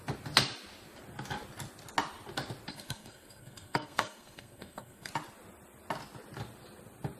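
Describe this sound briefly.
Irregular clicks and light knocks of metal and plastic parts as a copier fuser unit is handled and taken apart by hand.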